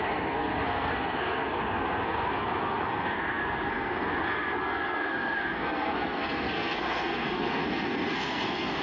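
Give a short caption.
Airbus A380 jet engines on final approach and landing.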